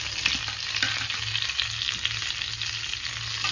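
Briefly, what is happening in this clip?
Oil sizzling and crackling on a thick flat tawa around chicken drumsticks frying in spices.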